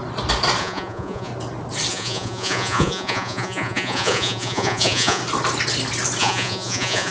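Vegetable broth pouring from a carton into a crock pot: a faint, steady liquid splashing that starts about one and a half seconds in.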